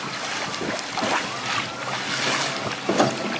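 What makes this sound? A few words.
waves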